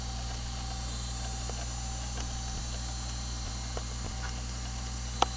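Steady electrical hum and hiss of a desktop recording setup, with a few faint clicks scattered through and one sharper mouse click near the end.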